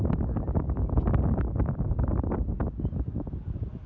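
Wind buffeting the microphone, a loud, steady rumble.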